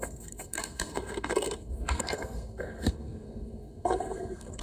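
Screw cap of a plastic soda bottle being twisted open, a series of sharp clicks and snaps, followed by a short soft splash of soda poured into a plastic cup just after four seconds in.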